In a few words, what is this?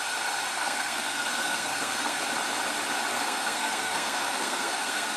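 air turbine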